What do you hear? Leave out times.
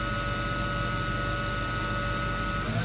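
Fadal 904-1 CNC vertical machining center's spindle spinning up.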